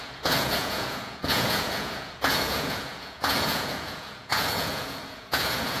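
Hammer blows on an aluminum gate hinge, six strikes about a second apart, each ringing off before the next. The hammering wraps the freshly welded aluminum strap around the hinge pipe while the metal is still hot.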